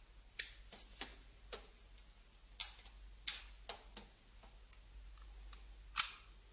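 Scattered sharp plastic clicks and taps from handling a hair straightener, about ten of them at an irregular pace, the loudest near the end, over a faint low hum.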